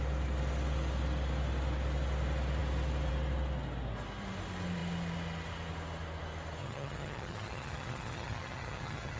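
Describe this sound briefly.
Heavy diesel engine of earthmoving equipment running at a steady speed.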